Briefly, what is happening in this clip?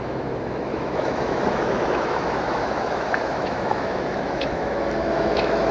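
Small waves washing up and draining back on a sandy beach, with wind on the microphone.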